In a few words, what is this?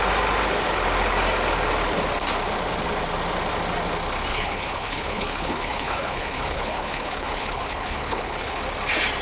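heavy machinery engine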